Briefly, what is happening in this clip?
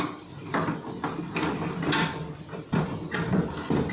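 Screwdriver turning out a holding screw in a microwave oven's metal chassis.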